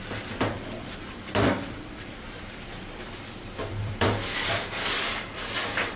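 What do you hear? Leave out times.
Paper towel rubbing and patting raw chicken breasts dry on a plate.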